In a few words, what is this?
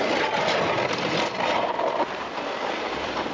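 snowplow blade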